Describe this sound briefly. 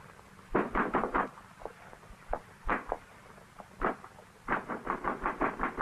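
Knocking on a wooden door: a few scattered raps.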